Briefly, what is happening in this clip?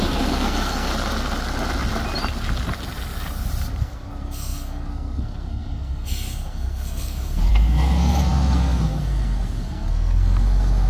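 Diesel engine of a heavy dump truck running as the truck approaches and draws up close, growing louder and deeper.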